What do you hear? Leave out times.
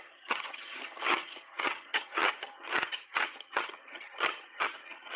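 Close-up chewing of frozen berry ice chunks coated in matcha and milk powder.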